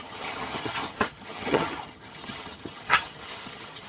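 Bubble wrap and a cardboard shipping box being handled: rustling and crinkling, with three sharp crackles.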